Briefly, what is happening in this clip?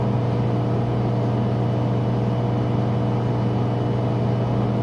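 Jenn-Air dishwasher's pump motor running with a steady low electric hum, late in a rinse-only cycle.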